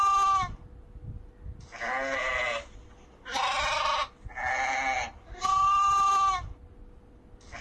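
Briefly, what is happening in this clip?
Sheep bleating over and over, about two dozen calls in groups of three to five with short pauses between.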